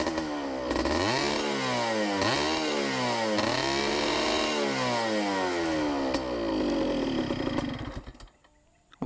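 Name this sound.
motorcycle engine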